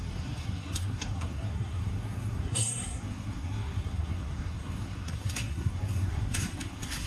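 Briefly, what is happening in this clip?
Steady low rumble of passing street traffic, with scattered short metallic clicks and taps from a hand tool working on the steel bed frame.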